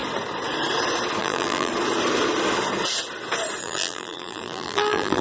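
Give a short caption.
Automated side-loader garbage truck working: its diesel engine and hydraulic lift arm run as the arm lowers and handles a wheeled plastic trash cart.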